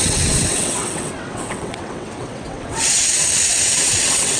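Steam hissing from the cylinder drain cocks of a 15-inch gauge Exmoor-built 2-6-2T tank locomotive. A hiss fades over the first second, then a louder burst of hiss starts about three seconds in and slowly tails off.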